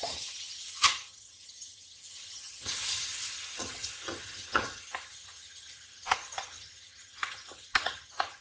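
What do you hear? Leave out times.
Chopped peppers, onion and chicken sizzling in a frying pan, with the scrape and tap of a spatula stirring them.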